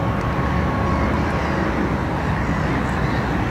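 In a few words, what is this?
outdoor ambience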